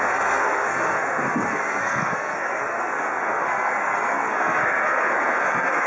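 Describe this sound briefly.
Wind blowing on the microphone.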